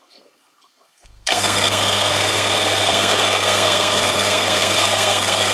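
A small electric motor switches on about a second in and runs steadily with a low hum and a dense whir, then is switched off near the end and winds down.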